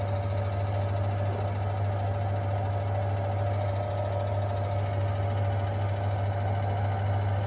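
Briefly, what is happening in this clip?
Front-loading washing machine on its 800 rpm spin, the drum and motor held at full speed with a strong low hum and a steady whine above it, unchanging throughout.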